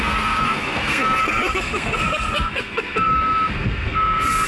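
A Caterpillar D6R bulldozer's backup alarm beeps about once a second, a steady high tone, over its diesel engine running under load. The alarm marks the dozer in reverse as it tries to back out of the deep flooded mud it is mired in.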